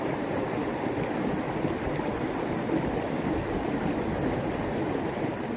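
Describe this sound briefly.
A small river flowing, a steady, unbroken rush of water.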